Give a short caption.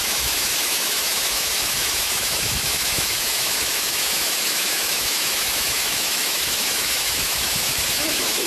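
Waterfall pouring down a rock cliff: a steady, even rush of falling water, with occasional low thumps on the microphone.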